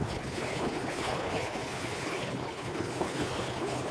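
Water rushing and splashing along the bow of a moving boat, a steady sound with wind buffeting the microphone.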